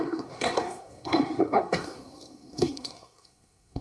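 Handling noise from plastic nail tips and tools on a work table: a sharp knock at the start, then a few lighter clicks and rustles over the next three seconds.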